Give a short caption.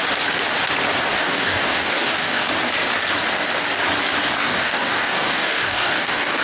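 Heavy rain falling steadily: an even hiss with scattered sharp ticks of individual drops striking nearby surfaces.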